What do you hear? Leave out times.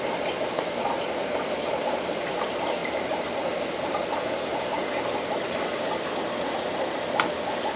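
Small aquarium filter running, its returning water trickling and splashing into the tank in a steady, unbroken stream.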